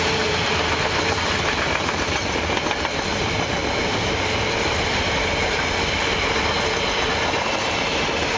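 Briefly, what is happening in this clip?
Container freight wagons rolling past at speed, wheels clattering over the rail joints under a steady ringing tone from the wheels.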